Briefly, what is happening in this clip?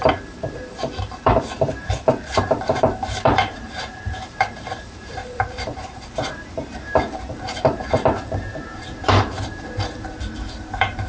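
Hex key turning a crankcase bolt by hand into a chainsaw's aluminium crankcase halves.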